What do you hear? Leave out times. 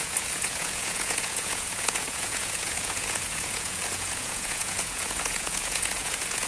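Steady rain falling.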